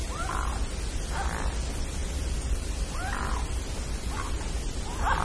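Mute swan giving short calls, about five in quick succession spaced roughly a second apart, each rising and then falling in pitch, over a steady low rumble.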